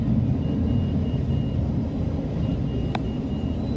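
Double-stack intermodal freight train rolling past at a grade crossing: a steady low rumble of wheels on rail, with a short click about three seconds in.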